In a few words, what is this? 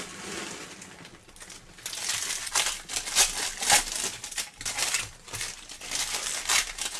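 card pack wrapper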